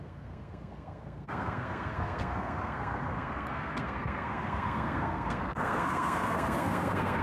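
Outdoor background noise: a steady hiss that jumps louder at two cuts, about one and a half seconds in and again about five and a half seconds in, with a few faint clicks.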